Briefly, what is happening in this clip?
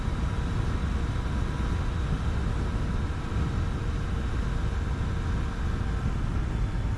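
Motorcycle riding at road speed: the Yamaha Tracer 900 GT's three-cylinder engine running under heavy wind rush on the microphone.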